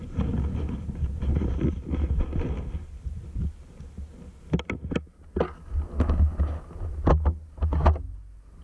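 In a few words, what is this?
microphone wind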